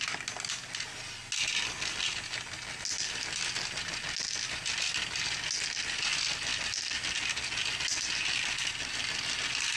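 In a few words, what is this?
toy wok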